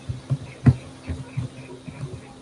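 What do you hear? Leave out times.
Typing on a computer keyboard: irregular key clicks, with a few louder keystrokes, over a faint low hum.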